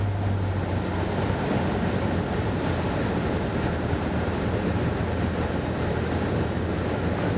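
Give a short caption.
Cessna 150's four-cylinder Continental O-200 engine and propeller heard from inside the cabin on approach to land, a steady drone mixed with airflow noise.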